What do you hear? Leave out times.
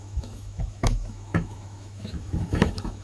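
Scattered light clicks and knocks, about a dozen, irregularly spaced, over a steady low hum.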